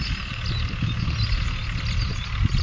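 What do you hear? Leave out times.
Wind buffeting the microphone: an uneven low rumble over a steady high hiss.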